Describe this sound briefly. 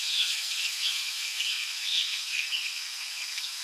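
Forest birds chirping and calling thickly and without a break, over a steady high tone.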